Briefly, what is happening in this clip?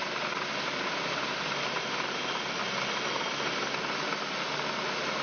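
Engine and running gear of a 5-ton tracked all-terrain vehicle, steady and loud as it drives along a flooded forest track and passes close by.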